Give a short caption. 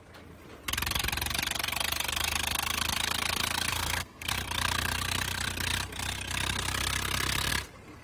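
Tractor diesel engine running as the tractor is driven.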